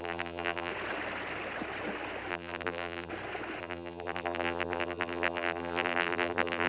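Soundtrack effect of a large waterfall: a steady rush of falling water that grows a little louder about halfway through.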